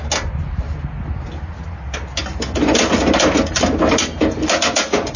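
A 1/4-inch stainless steel button-head bolt clicking and rattling against the metal RV step bracket as it is wiggled by hand into the drilled rivet holes. The clicks start about two seconds in and come in quick, irregular runs over a steady low hum.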